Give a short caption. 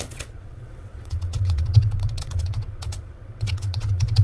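Typing on a computer keyboard.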